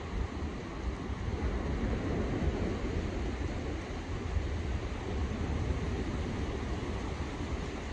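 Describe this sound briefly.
Ocean surf washing on the shore, with wind buffeting the microphone in a steady low rumble.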